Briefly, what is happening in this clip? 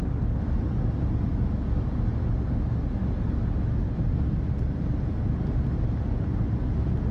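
A car ferry's engines running under way, heard from on board as a steady low rumble.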